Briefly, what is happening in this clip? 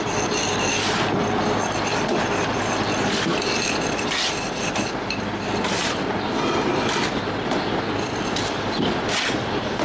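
Steel mason's trowels scraping mortar off mortar boards and onto concrete blocks.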